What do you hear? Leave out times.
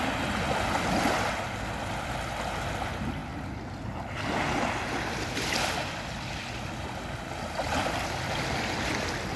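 Small waves of a calm Mediterranean sea lapping and washing up onto a sand-and-pebble beach.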